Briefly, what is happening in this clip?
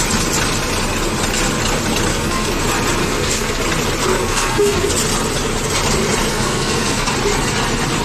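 Diesel engine of a three-wheel static road roller running steadily as the roller drives over fresh gravel and bitumen, a constant low engine sound.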